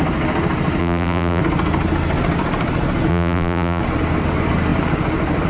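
Helicopter flying low overhead: a steady drone of rotors and engine with the rapid, even beat of the rotor blades.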